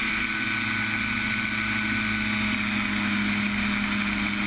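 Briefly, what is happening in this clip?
Ultralight trike's engine and two-blade pusher propeller running steadily in flight, with wind noise over the microphone.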